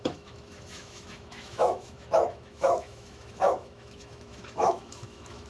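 Pit bull puppy barking: a string of short barks, half a second to a second apart, from about one and a half seconds in.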